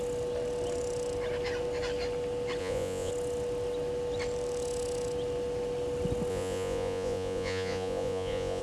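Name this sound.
outdoor ambience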